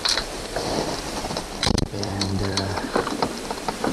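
Small clicks and knocks of a screwdriver and metal door-lock parts being handled, with one sharp double clack about two seconds in, followed by a brief low hum.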